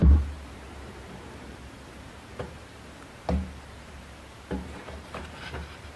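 A single sharp thump just after the scroll saw stops, then scattered soft taps and knocks as the taped veneer packet is shifted on the metal saw table, over a faint low hum.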